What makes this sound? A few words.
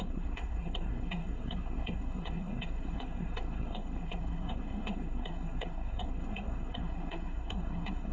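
turn signal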